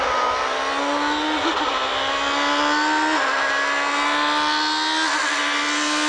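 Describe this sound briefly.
Opel Vectra STW Super Touring car's 2-litre racing engine at full throttle.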